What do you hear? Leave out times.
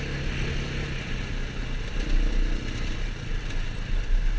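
Off-road motorcycle engine running at low revs as the bike picks its way along a rough lane, the throttle opening and easing off.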